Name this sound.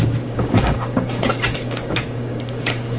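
clicking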